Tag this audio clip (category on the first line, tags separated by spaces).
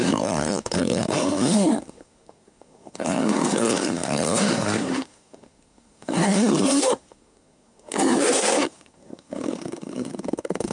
Sound effects > Objects / House appliances
bag clasp closure crack fastening fly suitcase whack zip zipper